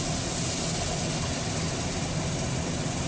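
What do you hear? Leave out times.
Wood lathe running with a paper towel held against the spinning walnut bowl, wiping it clean with denatured alcohol.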